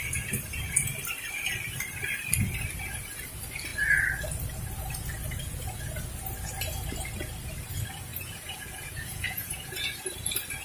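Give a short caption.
Rain falling, with scattered drips and small ticks of drops over a low rumble.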